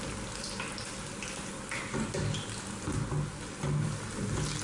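Besan-battered potato and onion pakoras sizzling and crackling as they deep-fry in hot oil, with occasional scrapes and clinks of a metal slotted skimmer turning them over.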